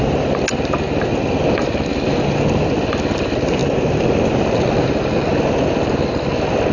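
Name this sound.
dirt bike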